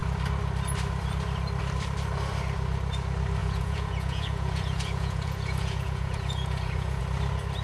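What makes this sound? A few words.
tractor engine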